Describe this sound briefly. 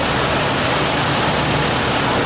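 Fire trucks' diesel engines running steadily at idle.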